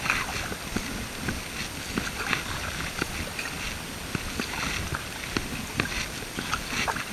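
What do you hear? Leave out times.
Kayak paddling: a double-bladed paddle dips into calm water on alternate sides, with irregular small splashes and drips. A low rumble runs underneath.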